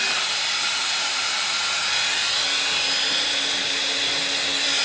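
Steady, loud hiss of a motor-driven household appliance running, with a faint high whine; a low hum joins about two seconds in.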